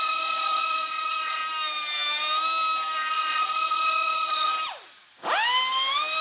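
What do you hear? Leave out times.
Pneumatic die grinder running at a steady high whine with air hiss while grinding the cut ends round.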